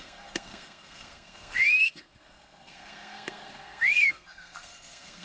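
A shepherd's whistled herding calls to the flock: two short, loud whistles, one rising about one and a half seconds in and one rising then falling about three and a half seconds in.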